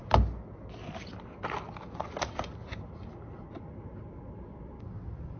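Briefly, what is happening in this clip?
Things being handled on a desk.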